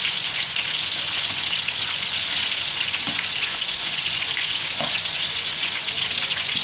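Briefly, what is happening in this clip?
Marinated prawns deep-frying in a wok of hot oil: a steady crackling sizzle, with a few sharp clinks of a steel slotted spatula against the pan.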